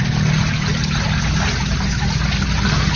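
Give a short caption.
Water trickling steadily.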